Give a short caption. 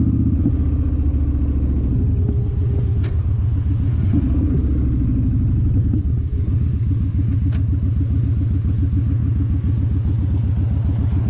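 Victory Vegas V-twin engine through a Bassani Pro-Street turnout exhaust, running at low road speed. Its revs fall and rise a few times as the bike slows, turns and pulls on.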